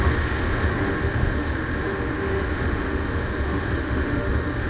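Steady wind rush on the microphone and road noise while riding a 50cc motorbike, its small engine running underneath.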